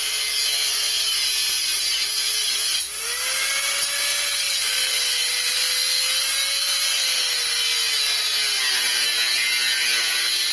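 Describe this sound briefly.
Angle grinder cutting through angle iron: a steady motor whine with a grinding hiss that sags in pitch in several stretches as the disc bites into the steel, and rises again as the load eases.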